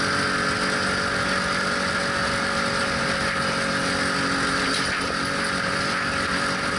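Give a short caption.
Lambretta SX 200 scooter's two-stroke single-cylinder engine running at a steady cruise, its note rising and dipping slightly with the throttle, under a constant rush of wind and road noise.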